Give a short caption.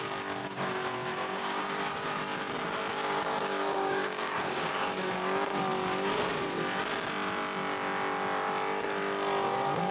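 Holden Commodore burnout car's engine held at high revs, the revs rising and falling again and again, with the rear tyres screeching steadily as they spin against the track.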